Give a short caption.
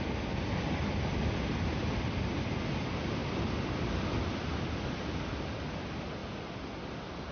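Ocean surf washing along the shore as a steady rush, with wind rumbling on the microphone.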